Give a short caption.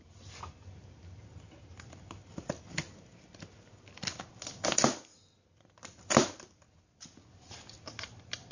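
Utility knife slicing through packing tape and cardboard along a box's seams.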